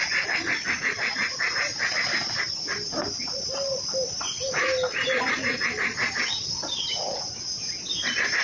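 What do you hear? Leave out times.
Outdoor animal sounds: a steady high insect drone.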